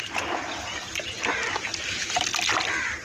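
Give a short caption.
Hands squeezing and crumbling chunks of gritty red dirt into a bucket of muddy water: irregular splashes and sloshing mixed with the wet crunch of the dirt breaking apart.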